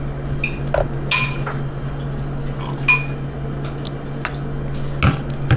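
Metal fork and bowl clinking: a scattered series of light clinks and knocks against a ceramic bowl on a tiled counter, a few of them ringing briefly. A steady low hum runs underneath.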